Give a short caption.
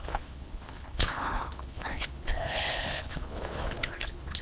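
A person chewing mouthfuls of gravy-dipped burger: wet, clicking mouth sounds.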